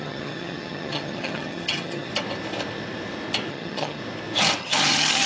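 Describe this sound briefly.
Cordless power driver run in bursts to tighten the bolts on a rooftop condenser fan motor's mounting bracket.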